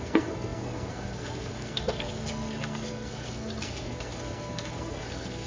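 Kitchen faucet running steadily into a stainless steel sink as hands are rinsed under the stream. A sharp knock comes about half a second in, and a few lighter taps follow around two seconds in.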